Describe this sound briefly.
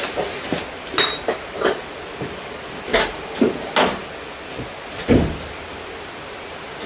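Scattered short knocks and clunks, a dozen or so, of someone rummaging through an Iveco in search of a bolt.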